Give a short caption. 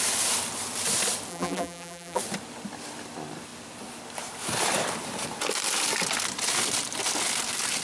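Irregular splashing and lapping of water close to the microphone.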